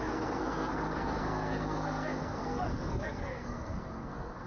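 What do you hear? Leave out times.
Wind buffeting the camera microphone on an open sports field, with distant voices of players and spectators.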